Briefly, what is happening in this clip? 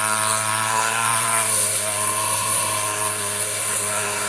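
Backpack brush cutter's small petrol engine running steadily while it cuts grass, its pitch wavering slightly now and then.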